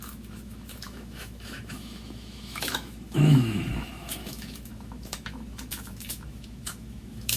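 Close-miked eating of king crab: chewing and smacking with many short, sharp clicks and crunches of crab shell being handled and cracked. A short low hum of voice about three seconds in is the loudest moment.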